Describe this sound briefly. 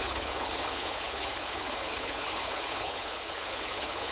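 Cessna 152's four-cylinder Lycoming engine and propeller running steadily at low taxi power, a drone with a fast low pulse over a steady hiss.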